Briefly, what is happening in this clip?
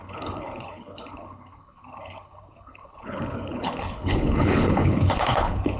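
Computer keyboard keystrokes.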